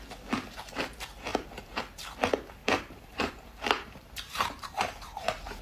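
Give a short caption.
Crushed ice being bitten and chewed, a long run of sharp, uneven crunches, with packed ice crumbling as it is broken apart by hand.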